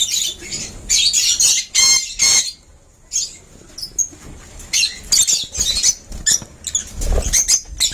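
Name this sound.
lovebird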